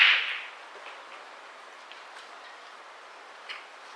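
A single sharp crack of a hard impact just after the start, with a short hissing tail, then low hall noise and a few faint clicks.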